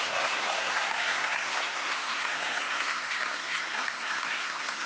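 Audience applauding, the clapping starting abruptly and keeping up at an even level.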